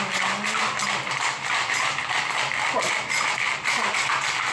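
Ice rattling in a stainless steel cocktail shaker shaken hard, a rapid even clatter of ice hitting metal.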